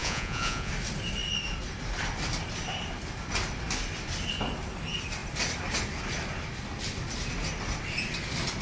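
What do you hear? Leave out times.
Container freight train passing close by: a steady rumble of the flat wagons on the rails.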